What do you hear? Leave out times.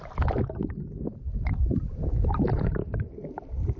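Muffled underwater sound picked up by a camera in its waterproof housing while submerged: a low rumble of water moving against the housing.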